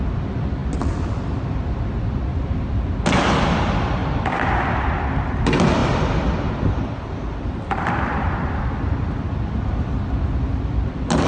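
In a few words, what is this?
footsteps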